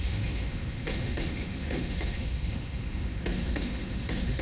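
Loaded container freight wagons rolling past close by: a steady low rumble of the train, broken by pairs of sharp wheel clacks as each wagon's bogies cross the rail joints, four pairs in all.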